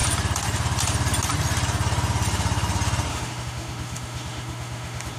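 Honda Click 125i scooter's single-cylinder engine idling steadily, with a few sharp clicks in the first second and a half. About three seconds in, the engine is switched off and its beats slow and fade away.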